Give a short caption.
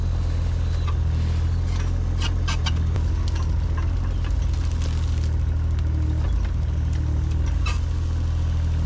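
JCB mini excavator's diesel engine running steadily while the arm works, with scattered clanks and scrapes from the bucket in soil, gravel and brush.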